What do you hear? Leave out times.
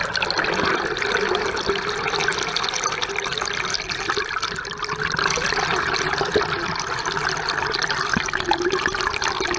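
Water rushing and gurgling over an action camera submerged in a river.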